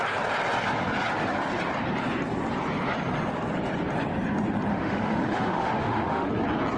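An F/A-18 Super Hornet's twin jet engines flying past at high power: loud, steady jet noise with no letup.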